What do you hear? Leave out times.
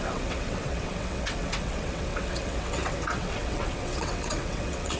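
Light clicks and ticks of fingers handling a dial string against a radio chassis and pulley.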